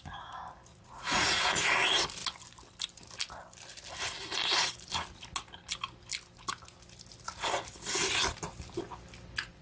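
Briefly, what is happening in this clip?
Close-up eating sounds: a person chewing and gnawing meat off boiled back bones.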